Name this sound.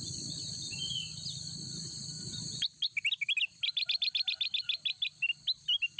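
bulbul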